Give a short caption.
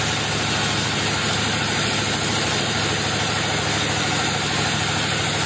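Band sawmill running steadily as its blade rips lengthwise through a thick-barked log: a constant machine drone with a hiss from the cut.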